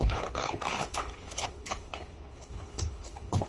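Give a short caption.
Soft, irregular taps and rustles: a baby's small steps shuffling on a foam play mat, with clothing rustling.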